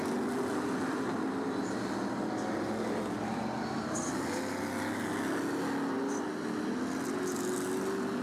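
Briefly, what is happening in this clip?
Several BriSCA F1 stock cars' V8 engines racing together, their pitch rising and falling over and over as the cars accelerate down the straights and lift off into the turns.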